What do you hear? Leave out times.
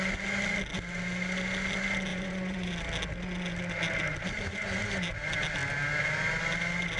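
Onboard engine of a small vehicle lapping a race track, recorded from the vehicle itself.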